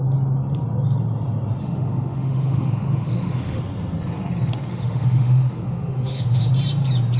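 A steady low drone runs throughout, with birds chirping in a quick cluster of short calls near the end.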